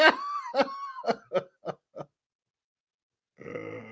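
A man laughing: a run of about six short bursts that come closer together and fade out about two seconds in, then a faint start of more laughter near the end.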